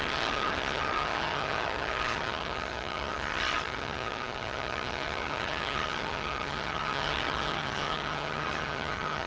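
Airbus A330-300 airliner's jet engines running as it rolls on the ground: a steady rushing noise with a thin whine held on one pitch, and a brief low rumble about one and a half seconds in.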